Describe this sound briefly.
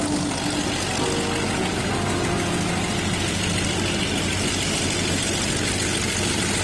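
Radial engine of a Stearman biplane idling as the plane taxis, a steady low running sound with propeller noise.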